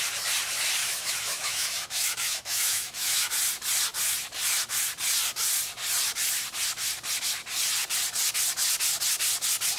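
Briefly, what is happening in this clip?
Hand sanding with a sanding sponge over a spackle-filled foam model-aircraft wing: fast, even back-and-forth scratching strokes.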